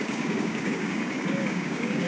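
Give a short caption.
Ride-on miniature train running along its track: a steady rumble with irregular rattling from the cars, and short voices of passengers over it.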